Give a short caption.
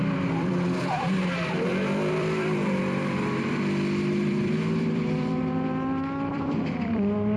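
Peugeot 306 engine driven hard, revving up and dropping back several times through gear changes and lifts.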